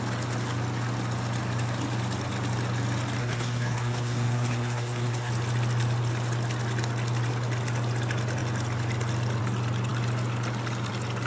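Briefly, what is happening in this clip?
Water from a pump's discharge hose pouring and splashing into a plastic bucket over a steady low hum.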